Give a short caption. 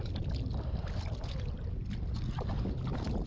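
Heavy wind buffeting the microphone in a steady low rumble, over water splashing in short irregular spurts.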